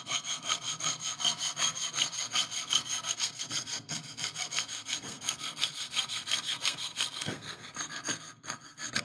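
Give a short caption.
Jeweler's saw blade rasping up and down through thin metal sheet in fast, continuous strokes, piercing out the background of an engraved pendant design. A ringing whine rides on the strokes and changes pitch a few times as the cut moves.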